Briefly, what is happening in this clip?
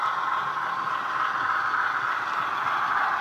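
Diesel locomotive engine sound from a Soundtraxx Econami DCC sound decoder, played through the small speaker of a model Class 47, with the model's wheels rattling on the track. It runs steadily, its pitch drifting slowly down and back up, and grows louder as the train approaches.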